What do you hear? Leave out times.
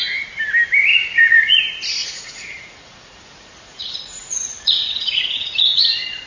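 Birds singing and chirping.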